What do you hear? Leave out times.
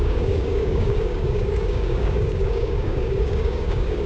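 Wind buffeting the microphone of a camera on a moving bicycle, over the rumble of tyres rolling on tarmac, with a steady drone throughout.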